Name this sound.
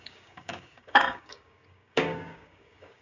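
metal plate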